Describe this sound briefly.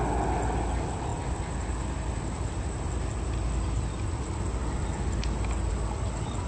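Steady high-pitched insect chorus.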